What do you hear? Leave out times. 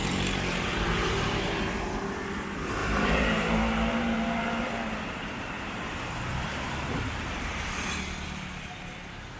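Busy city road traffic heard from among it: motor scooter and car engines running and tyre noise on a wet road, continuous throughout.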